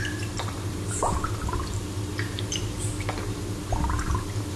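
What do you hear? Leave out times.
Water plinking in a drinking glass.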